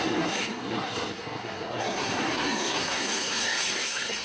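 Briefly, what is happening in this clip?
A BNSF unit grain train's covered hopper cars rolling past close by, the steel wheels clacking and knocking over the rail joints.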